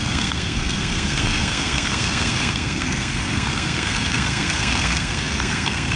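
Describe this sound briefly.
Pieces of meat sizzling in a camping pot over a portable gas stove, a steady crackling hiss with a low, even rush underneath.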